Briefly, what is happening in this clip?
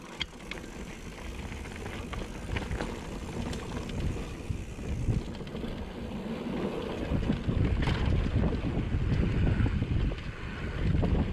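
Mountain bike riding downhill on a rough trail: wind rushing over the GoPro's microphone, tyres rumbling on the ground, and the bike rattling with frequent sharp knocks.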